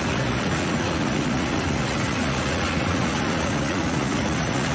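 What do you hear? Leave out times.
Freight train of covered hopper wagons rolling past at close range: a loud, steady rumble and clatter of wagon wheels on the rails.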